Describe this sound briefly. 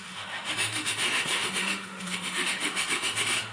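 A knife blade scraping along a corroded steel refrigerator condenser tube in repeated uneven strokes, cleaning off the rust so the rotted, leaking section can be cut out.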